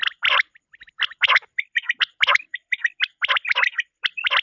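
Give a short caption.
Female quail calling, a recorded lure call used to draw quails in for trapping.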